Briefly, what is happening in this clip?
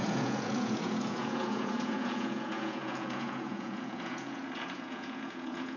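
Water gushing out of an electric geyser's temperature-and-pressure relief valve as its lever is lifted to let the tank's pressure down. The rush starts suddenly and tapers off steadily as the pressure drops.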